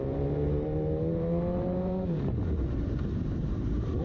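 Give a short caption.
BMW S1000RR inline-four engine running through an Akrapovic full exhaust system under way, its note climbing under acceleration.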